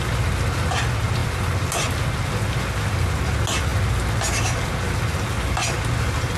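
Eggplant simmering in a soy and oyster sauce in a frying pan, bubbling and sizzling steadily as the sauce reduces, with about five sharp clinks of a metal spoon against the pan as sauce is spooned over.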